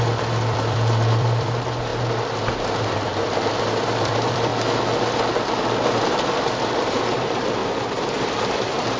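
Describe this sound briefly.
Heavy rain falling on a car's roof and windows, heard from inside the cabin as a dense steady patter.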